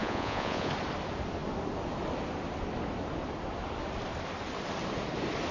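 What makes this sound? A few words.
ocean waves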